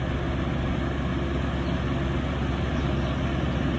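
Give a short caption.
Steady low hum and hiss of room background noise, with no distinct events.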